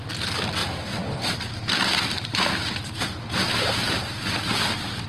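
Plastic trash bags and packaging rustling and crinkling as they are pulled about and dug through by hand, in irregular surges, over a steady low hum.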